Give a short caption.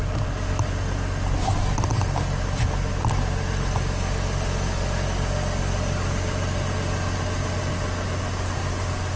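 2004 GMC Envoy's 4.2-litre inline-six idling steadily while warming up after a cold start.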